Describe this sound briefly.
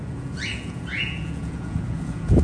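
Cockatiel wings flapping as it flies off a wire cage door.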